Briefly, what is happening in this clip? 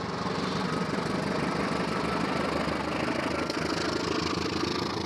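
Diesel locomotive hauling a passenger train pulls away from the station, its engine running steadily and growing louder as it draws near and passes.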